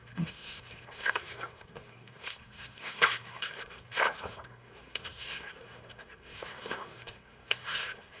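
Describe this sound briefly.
Pages of a glue-bound coloring book of medium-weight paper being turned one after another and smoothed flat by hand: a string of short, irregular papery rustles and flaps.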